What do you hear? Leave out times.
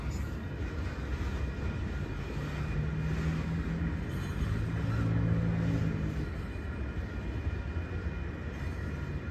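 Union Pacific freight train's boxcars rolling past.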